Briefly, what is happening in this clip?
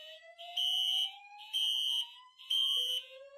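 Fire alarm system in alarm. A Wheelock Exceeder horn sounds in temporal code-3 pulses and a Wheelock EHEL1 horn in fast march-time pulses.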